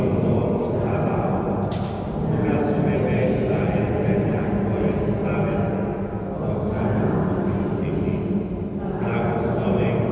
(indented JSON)
{
  "title": "Sankt Sebastian, Ackerstraße, Wedding, Berlin, Deutschland - St. Sebastian, Ackerstraße, Berlin - Croatian mass",
  "date": "2006-01-10 17:04:00",
  "description": "St. Sebastian, Ackerstraße, Berlin - Croatian mass. Priest and believers. [I used an MD recorder with binaural microphones Soundman OKM II AVPOP A3]",
  "latitude": "52.54",
  "longitude": "13.38",
  "altitude": "40",
  "timezone": "Europe/Berlin"
}